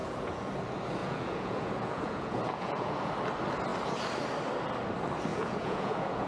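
Ice hockey game noise in an arena: a steady rumbling wash of skates on ice and rink noise, with a few sharp clicks of sticks or puck.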